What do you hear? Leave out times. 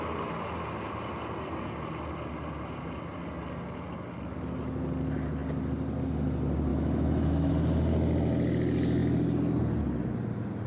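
Sur-Ron X electric dirt bike underway, its noisy-bearing drivetrain whining in several steady tones over tyre and wind noise; the tones sink and fade as the bike slows to a stop.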